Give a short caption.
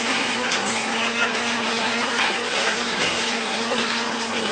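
Cat 374F UHD long-reach demolition excavator and Volvo EC250 excavator working, their diesel engines and hydraulics giving a steady low hum. Scattered clatter of broken concrete and rubble runs over it.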